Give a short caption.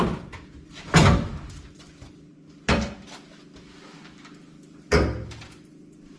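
Loose sheet-metal front fender of a Mercedes being lifted off and handled.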